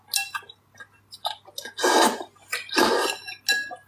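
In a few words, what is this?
noodle slurping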